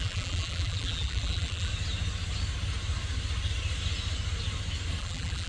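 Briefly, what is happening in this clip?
Truck engine idling with a steady low rumble, and a flock of birds chirping faintly over it in short scattered calls.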